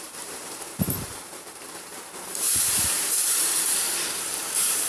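Water poured from a steel tumbler into a hot stainless-steel kadai of frying onion and goat brain, hissing and sizzling loudly as it hits the pan. A dull knock comes about a second in and two more just before the hiss starts.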